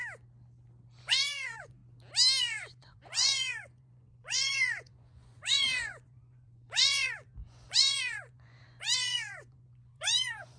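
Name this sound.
kitten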